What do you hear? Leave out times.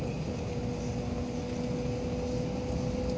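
Steady road and engine noise heard from inside a moving vehicle.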